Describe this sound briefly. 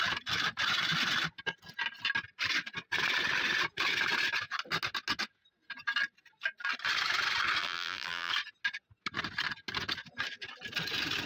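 Flat hand file scraping back and forth along the edge of an AKM magazine clamped in a bench vise, in long runs of strokes broken by several abrupt short silences.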